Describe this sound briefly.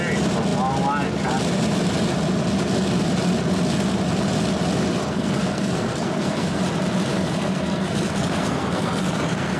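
Steady road and engine noise inside a car's cabin while cruising on a highway, with a constant low hum.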